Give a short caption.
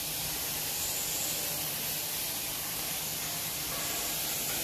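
Steady hiss of a steel shipbuilding shed's working noise over a low constant hum.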